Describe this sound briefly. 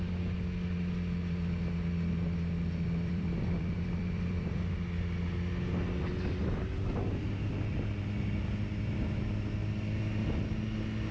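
BMW S1000RR's inline-four engine running steadily under way, its pitch shifting a few times as the revs change, with wind noise on the microphone.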